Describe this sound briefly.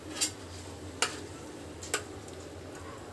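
A metal spoon stirring thick chana dal in a nonstick kadhai.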